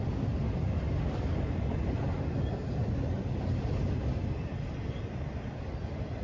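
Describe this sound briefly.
BNSF freight train's cars rolling past with a steady low rumble.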